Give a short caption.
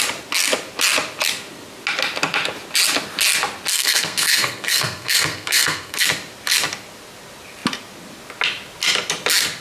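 Socket ratchet clicking as the flyscreen's mounting bolts are run in.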